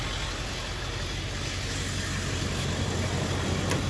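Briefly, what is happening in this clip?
Ford 7.3 Power Stroke V8 turbo diesel, fitted with a big Garrett turbocharger, idling steadily.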